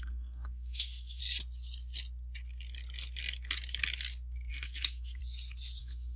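A man chewing a piece of pecan: faint, irregular crisp crunching.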